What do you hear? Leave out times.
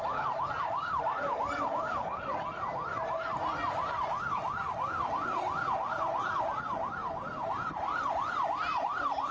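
A siren yelping without letup.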